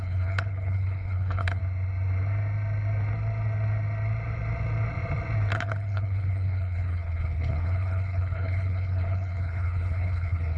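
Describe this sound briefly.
Suzuki Quadrunner LT300 ATV's single-cylinder four-stroke engine running while being ridden.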